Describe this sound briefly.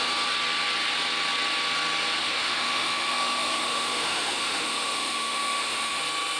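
Electric 700-size RC scale helicopter running up on the ground.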